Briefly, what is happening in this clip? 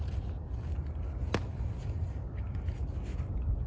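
Light rustling and crackling in dry leaf litter.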